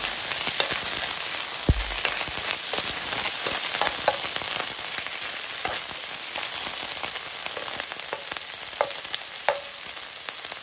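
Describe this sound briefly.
Chinese kale and garlic sizzling in a hot oiled frying pan, with a steady hiss, while a metal spatula tosses the greens and knocks and scrapes against the pan in quick, irregular clicks.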